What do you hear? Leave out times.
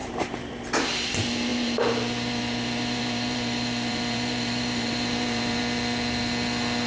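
TIG welding arc buzzing steadily at 100 amps, joining a pipe to an exhaust flange with ER309 filler rod, the foot pedal held fully down.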